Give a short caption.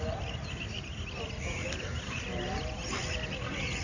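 Wetland ambience: insects and birds chirping continuously over a steady low rumble of wind on the microphone.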